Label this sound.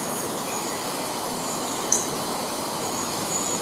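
birds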